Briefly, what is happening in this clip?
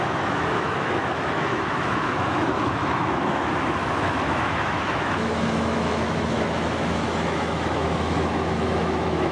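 Jet engines of a wide-body airliner climbing out after takeoff: a steady, loud roar.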